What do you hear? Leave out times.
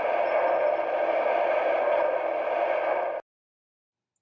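Lionel O-gauge Southern Pacific steam locomotive and tender running along three-rail track: a steady rolling rumble and clatter with no proper chugging. The owner puts the missing chug down to a faulty sound board in the tender.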